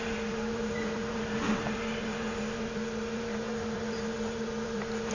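A faint steady hum holding two pitches, a low one and one about twice as high, unchanging throughout.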